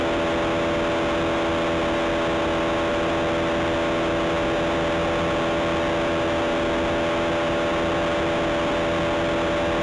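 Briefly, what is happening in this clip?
Light aircraft's piston engine and propeller running steadily in flight, very loud inside the cockpit.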